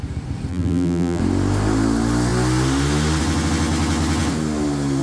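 Honda ADV 160 scooter's single-cylinder engine, breathing through a bored-out stock muffler, revved to full throttle with the rear wheel spinning free while the scooter stands still. The engine note climbs from about a second in and holds steady at the top, at the limit of about 132 km/h on the speedometer, then falls away as the throttle is eased off near the end.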